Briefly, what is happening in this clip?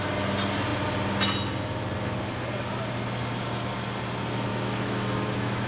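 Excavator's diesel engine running steadily during a building demolition.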